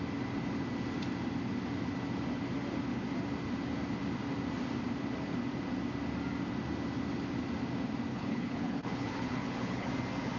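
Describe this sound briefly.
Fire trucks' diesel engines running steadily at a fireground, a constant droning hum with a thin steady high whine on top.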